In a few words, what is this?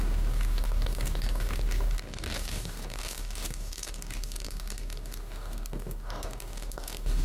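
plastic bag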